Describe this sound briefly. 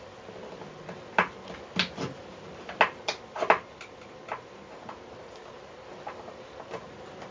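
Irregular sharp clicks and taps, about ten over the stretch, from a flat-bladed screwdriver engaging and turning the screws that hold a vacuum cleaner's motor to its case.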